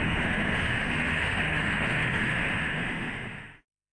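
Coast Guard helicopter running on the ground: a steady turbine hiss over a low engine and rotor drone. It fades out to silence near the end.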